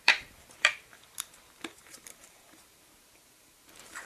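Four sharp metal clicks as a tap is fitted and tightened into a T-handle tap wrench. Near the end comes a soft scraping as the tap starts cutting a thread into the 3D-printed plastic lid.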